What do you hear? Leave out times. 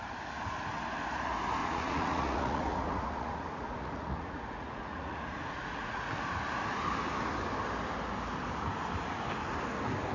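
Road traffic: about five cars pass one after another, each with tyre and engine noise that swells and fades.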